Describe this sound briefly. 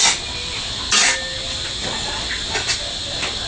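A spatula scraping against a steel wok as water spinach is tossed in a stir-fry, about five scrapes at uneven intervals, over a steady sizzling hiss from the pan.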